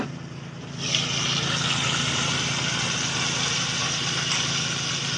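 Water boiling in an electric hot pot under its glass lid: a steady rushing hiss over a low hum, the hiss growing louder about half a second in.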